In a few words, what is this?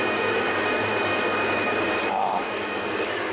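metal lathe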